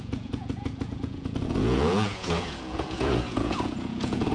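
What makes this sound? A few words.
motorcycle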